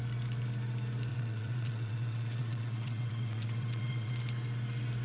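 Lumpia frying in hot oil in a pan: a steady sizzle flecked with small crackles and pops from the oil. A steady low hum runs underneath.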